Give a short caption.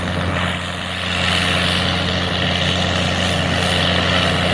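International 4568 four-wheel-drive tractor's V8 diesel engine running steadily under load while pulling a tillage implement, a deep droning hum that grows louder as the tractor approaches.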